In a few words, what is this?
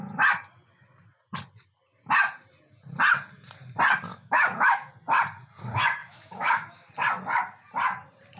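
dog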